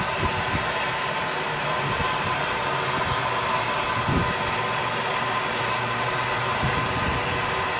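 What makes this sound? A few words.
steam locomotive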